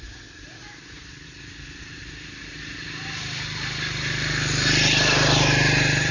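A motorbike passes by: its engine sound swells to a peak about five seconds in and then fades away.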